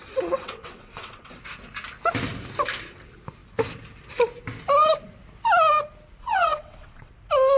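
Belgian Malinois puppy whimpering: short cries at first, then four longer, high whines that fall in pitch over the last three seconds.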